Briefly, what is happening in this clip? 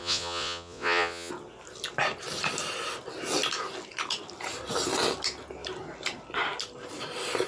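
Close-up eating sounds of people chewing and biting food, in irregular short bursts and clicks.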